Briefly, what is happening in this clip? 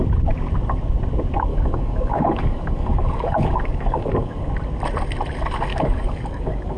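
Choppy lake water slapping and splashing against the hull of a bass boat, with irregular knocks over a steady rush of wind on the microphone.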